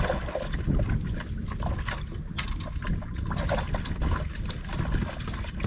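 Wind rumbling on the microphone, with scattered light clicks and taps from handling the catch and rig at a cooler.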